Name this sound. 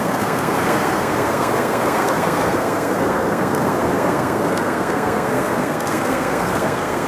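thunderstorm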